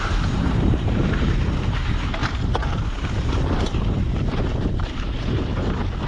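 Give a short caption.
Mountain bike riding fast down a dirt trail: wind buffets the handlebar-mounted camera's microphone over a steady tyre rumble, with scattered knocks and rattles from the bike on rough ground.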